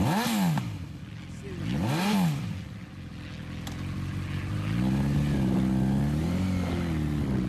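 A 2011 Honda CB1000R's inline-four engine, through a Yoshimura aftermarket exhaust, revved twice at a standstill, each a quick rise and fall in pitch. About four and a half seconds in, the bike pulls away, its engine note rising, dipping briefly and rising again.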